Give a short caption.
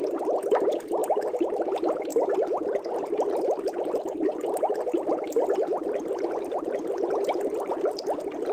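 Aquarium water bubbling steadily: a dense, even stream of small bubbles gurgling and popping, with no pauses.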